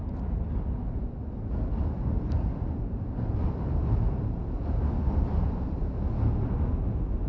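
A steady low outdoor rumble with a soft hiss over it, swelling slightly in the middle, and a few faint ticks near the start.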